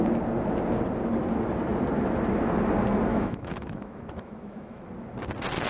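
Steady drone of a ferry's machinery on the open deck, a loud noise with a low hum in it, which drops away sharply about three and a half seconds in. Near the end, wind buffets the microphone.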